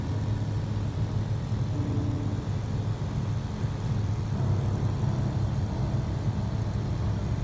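Single-engine light aircraft's 235 hp engine and propeller running steadily in cruise flight, a constant low drone with wind and airframe noise, heard inside the cockpit.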